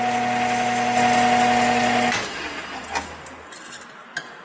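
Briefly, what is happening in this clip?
Metal lathe running with its chuck spinning.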